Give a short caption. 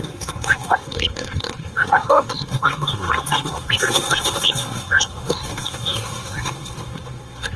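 Grey francolins giving faint, scattered soft clucks and short chirps while dust-bathing, with soft scratching and rustling of dry soil underneath.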